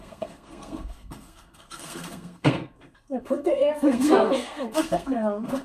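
A single sharp knock about two and a half seconds in, followed by girls' excited voices with high, swooping squeals and no clear words.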